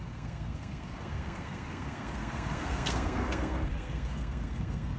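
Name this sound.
car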